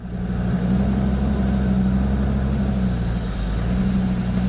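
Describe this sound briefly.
Toyota Land Cruiser HZJ73's 1HZ inline-six diesel engine running at low revs while crawling along a dirt trail, its note stepping up and down several times as the throttle changes.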